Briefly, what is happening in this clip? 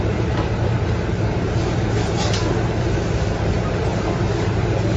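Diesel engine of a Scania K230UB single-deck city bus, its nine-litre five-cylinder, running at a steady low hum from inside the passenger cabin. A few faint swishes of the windscreen wipers come through now and then.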